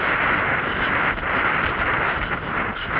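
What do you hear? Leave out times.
Wind buffeting a rider-mounted camera's microphone as a horse canters across grass, a rushing noise that swells and dips, with the horse's hoofbeats underneath.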